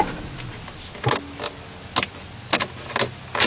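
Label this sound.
car engine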